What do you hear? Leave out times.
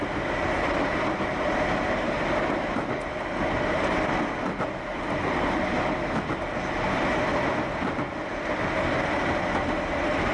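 Keihan 600 series electric train running.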